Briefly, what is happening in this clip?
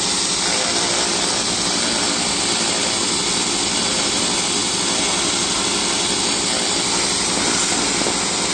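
Everlast RedSabre 301 pulsed laser cleaner ablating the surface of a steel plate.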